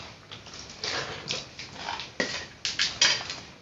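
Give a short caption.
A person eating a meal by hand: chewing and mouth smacks in irregular quick clicks, mixed with the soft sound of fingers working rice in a steel bowl.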